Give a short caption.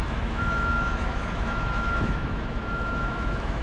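Steady rumble of city traffic.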